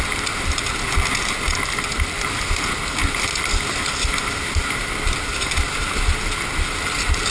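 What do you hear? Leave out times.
Dog sled running along a snowy trail behind its team: a steady hiss of the runners sliding on snow, with frequent irregular low knocks as the sled jolts over the trail.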